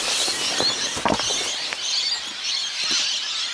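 Outdoor ambience of dry grassland with faint high-pitched chirping, and a single sharp click about a second in.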